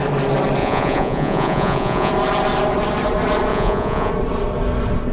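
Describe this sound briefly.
Propeller aircraft flying over, its engine drone falling slowly in pitch as it passes.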